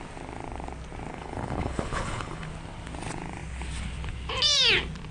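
Kittens purring faintly, then one short meow about four and a half seconds in, its pitch rising briefly and falling away.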